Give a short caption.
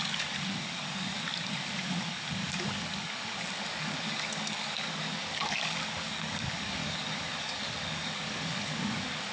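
Small waves lapping and trickling in shallow tidal-flat water, over a low steady hum.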